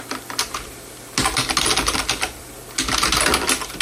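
Typing on a computer keyboard: a few scattered key taps, then two quick runs of rapid keystrokes, the first about one and a half seconds in and the second from about three seconds.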